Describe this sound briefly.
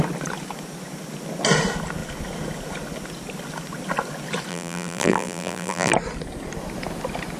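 Water noise on a freediver's camera.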